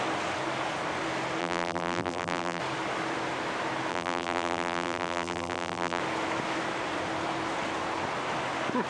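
Water taxi's motor running steadily with a constant hum, under an even rush of water and air along the hull.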